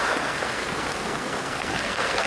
Rue du Port Goret, Tréveneuc, France - AMB EXT JOUR vagues plage galets
Ambiance de vagues s'échouant sur une plage de galets. Enregistré avec un couple ORTF de Sennheiser MKH40 coiffés de Rycote Baby Ball Windjammer et une Sound Devices MixPre3.
21 April